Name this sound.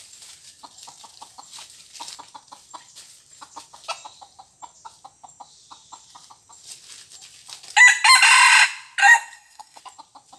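rooster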